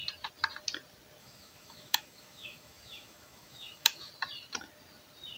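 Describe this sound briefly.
Computer mouse clicking.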